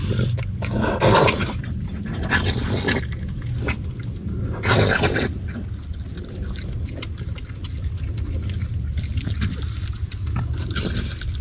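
Raccoon eating a wet mash of potatoes and asparagus from a glass dish: irregular snuffling and smacking, with a few louder sounds, the loudest about a second in, over a steady low hum.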